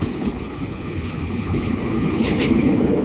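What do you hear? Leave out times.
A train running through a station with a continuous heavy rumble and two sharp clicks.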